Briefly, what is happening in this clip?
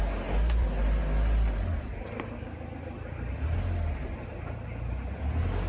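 Low, uneven outdoor background rumble.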